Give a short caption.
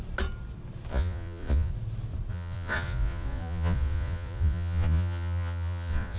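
Scotch-Brite flat mop being worked over floor and wall tiles: low rubbing and handling rumble with irregular sharp knocks and taps as the mop head and handle bump about.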